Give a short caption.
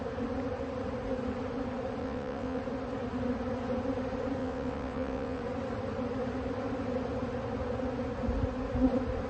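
A swarm of honeybees buzzing: a steady, dense hum of many wings, with a few brief knocks.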